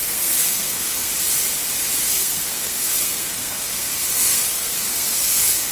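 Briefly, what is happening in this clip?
Gravity-feed airbrush spraying ink.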